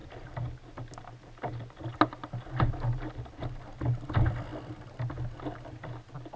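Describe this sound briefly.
Choppy sea slapping and knocking against a kayak's hull in uneven, sharp hits, over a steady low rumble.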